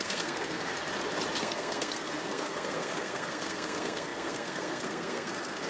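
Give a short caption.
Ride-on live-steam model of a BR 24 locomotive running along its track, a steady rolling and working noise.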